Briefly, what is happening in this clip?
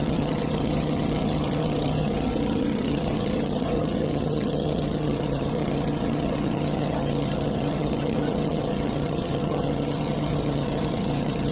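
A small engine aboard an outrigger fishing boat running steadily at an even speed, with no change in pitch.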